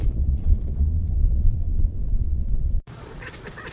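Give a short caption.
Steady, loud low road rumble inside a moving car, with a few light clicks.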